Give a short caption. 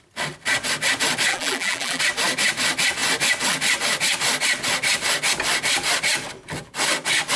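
Backsaw cutting across a length of timber held in a sawing box.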